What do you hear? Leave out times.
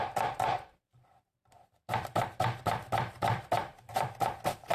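Kitchen knife chopping onion on a plastic cutting board.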